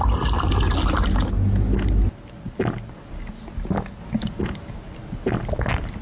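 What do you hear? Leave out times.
A rabbit eating watermelon.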